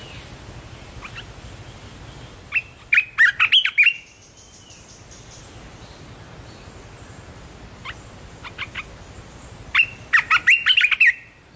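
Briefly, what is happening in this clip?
Bulbuls calling: soft scattered chirps and short whistled notes.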